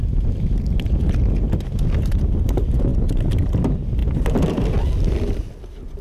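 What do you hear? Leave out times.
Wind buffeting the microphone in a loud, steady rumble, with scattered small knocks and clicks over it.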